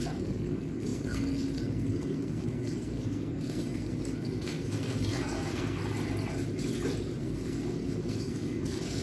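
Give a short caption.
Tap water running steadily into a basin, the stream splashing over a cat's wet fur as it is washed, with scattered small splashes and clicks.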